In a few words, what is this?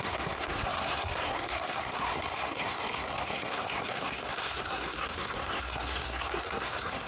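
running water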